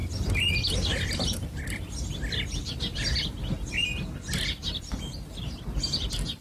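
Small birds chirping, with short calls scattered irregularly over a faint outdoor hiss.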